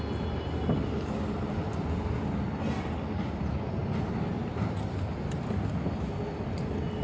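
Fishing boat's engine running steadily, a low rumble, with a few light knocks from fish being moved in a plastic cooler.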